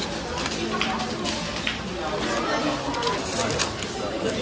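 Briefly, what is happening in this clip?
Indistinct voices of people talking, with scattered light clicks and crinkles of plastic packaging being handled.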